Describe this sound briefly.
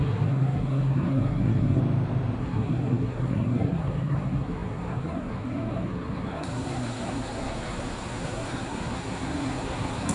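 Engine drone of a passing vehicle.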